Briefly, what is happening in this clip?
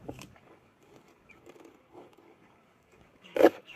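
A green bamboo stick and thorns being pushed into a soft banana-trunk pipe, giving scattered crunching clicks.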